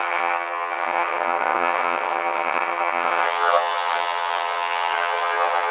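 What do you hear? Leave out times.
Airband scanner radio.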